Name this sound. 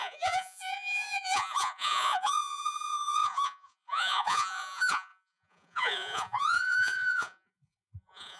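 laughter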